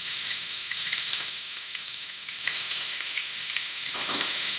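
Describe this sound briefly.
Hot oil sizzling steadily as masala-stuffed tinda halves fry in a pan.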